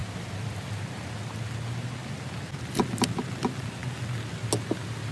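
A fork and spoon breaking into the crisp crust of a baked saffron rice cake on a metal platter: a few short, sharp clicks and crunches starting about two and a half seconds in, over a steady low hum.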